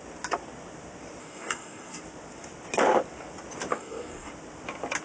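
Irregular light clicks and taps from hands handling a tube radio chassis, its wiring and tools on a workbench, with one louder knock about halfway through.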